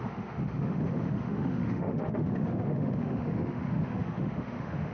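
Wind buffeting the microphone during a scooter ride: a loud, steady low rush, with a few light clicks about two seconds in.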